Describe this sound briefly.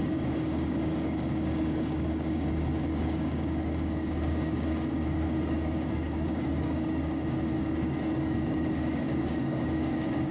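Boeing 737 turbofan engine at climb power heard from inside the cabin beside the wing: a steady, loud drone with a low hum and a faint high whine, unchanging as the airliner climbs out after takeoff.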